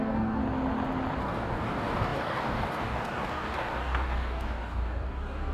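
A car driving up and slowing to a stop: tyre noise on a dirt surface, loudest about two to three seconds in and easing off, over a steady low engine rumble.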